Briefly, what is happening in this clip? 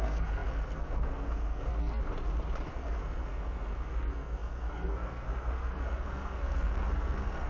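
A 4WD's engine and tyres on a rough gravel track, heard from inside the cabin through a dashcam microphone.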